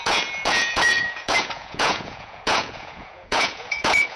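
Semi-automatic pistol shots fired in a rapid string, roughly two a second, with a short pause before a quick pair of shots near the end. After some shots there is a brief metallic ringing, typical of steel targets being hit.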